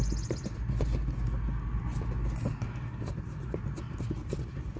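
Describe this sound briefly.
Screwdriver backing a small screw out of the heater core pipe fitting: faint scraping and ticking of the blade in the screw head.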